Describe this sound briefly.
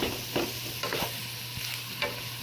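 Brussels sprouts and garlic sizzling in butter and bacon drippings in a nonstick skillet, stirred with a wooden spatula that scrapes and clacks irregularly against the pan.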